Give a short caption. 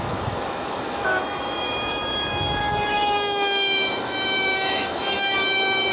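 Whine of a tiny 8 mm motor spinning a direct-drive propeller on an ultra-micro foam RC jet flying overhead.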